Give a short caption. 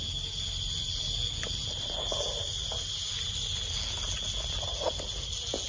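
Insects trilling steadily at a high pitch, over a low rumble.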